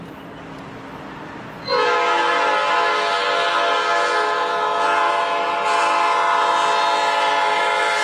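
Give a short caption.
Norfolk Southern freight locomotive's air horn sounding a chord of several notes.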